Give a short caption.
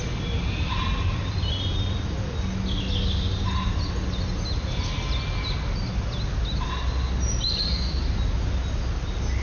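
Several wild birds singing and calling in spring woodland, a scatter of short chirps, whistled notes and trills, over a steady low rumble.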